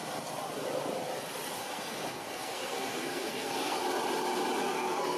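Steady outdoor background noise with a faint hum that grows somewhat louder in the second half.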